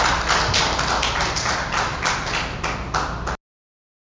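A run of irregular taps and clicks, about three or four a second, in a room. The sound cuts off abruptly about three and a half seconds in.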